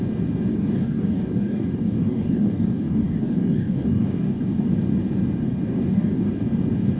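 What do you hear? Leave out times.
Steady, unchanging low rumble of a refuelling tanker aircraft in flight: engine and airflow noise heard inside the boom operator's pod.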